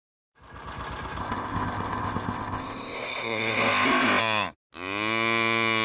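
A small utility-vehicle engine putters with an even rapid pulse, then cattle moo: one moo that bends down in pitch and breaks off, then a second, longer moo.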